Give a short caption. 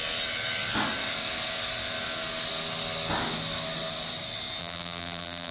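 Five-axis CNC machining center routing a wooden block: a steady high hiss of the spindle and cutter.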